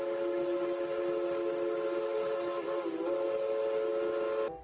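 Steam locomotive whistle, built up as Thomas the Tank Engine, blowing one long chord of several notes. The pitch sags briefly and recovers near the end, then the whistle cuts off suddenly about four and a half seconds in.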